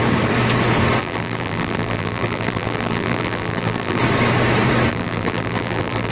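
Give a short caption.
Steady rain falling, an even hiss with scattered faint drop ticks.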